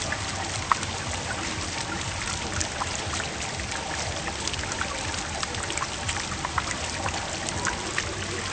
The sound of the water of the fountain in the main square in Nova Gorica.